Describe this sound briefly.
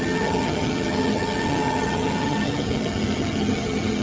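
CNC router spindle cutting a wood panel: a steady high whine that drops out and returns several times over a constant low machine noise.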